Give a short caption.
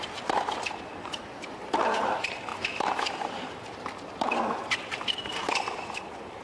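Tennis ball struck back and forth by rackets in a long rally on a hard court.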